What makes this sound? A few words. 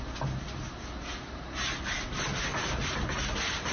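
canvas scrubbing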